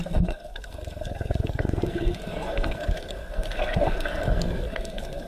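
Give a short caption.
Underwater sound heard through a camera held below the surface.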